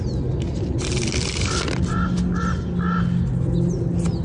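A crow cawing three times, about half a second apart, a little past the middle. Playing cards being shuffled and handled give a rustle at the start and quick clicks near the end.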